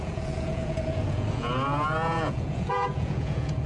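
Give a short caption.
Cattle mooing: four long, bellowing calls, each rising and falling in pitch.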